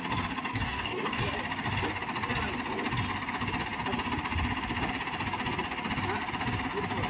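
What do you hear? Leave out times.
Mobile crane's engine running steadily while the crane lowers a suspended steel bucket to the ground.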